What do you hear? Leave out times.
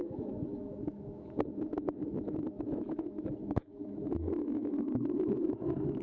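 Water heard through a submerged camera: a muffled, steady low churning as a dog swims close by, with many scattered sharp clicks and knocks.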